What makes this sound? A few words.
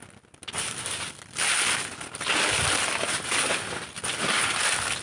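dry leaves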